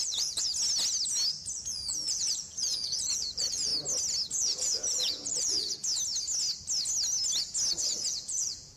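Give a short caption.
A flock of white-eyes (pleci) chattering noisily: many short, high chirps and twitters overlapping without a break. It is a colony-call recording used as a lure to draw in wild white-eyes.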